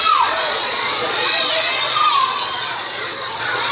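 A large crowd of schoolchildren shouting, many high voices overlapping at once. It dips briefly about three seconds in.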